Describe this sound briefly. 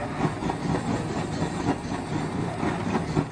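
Handheld gas blowtorch burning steadily, a continuous rushing roar as its flame is played over squid on a wire grill rack.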